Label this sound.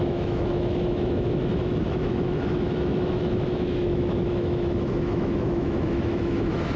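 motorcycle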